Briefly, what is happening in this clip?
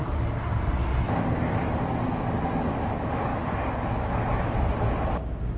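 Steady road noise of a car driving on a highway bridge in traffic: low tyre and engine hum with rushing wind noise.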